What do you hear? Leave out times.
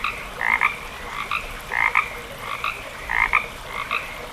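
Frogs calling.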